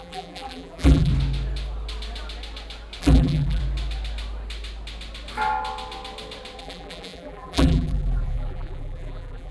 白沙屯拱天宮, Tongxiao Township - Inside the temple
Inside the temple
9 March 2017, 10:26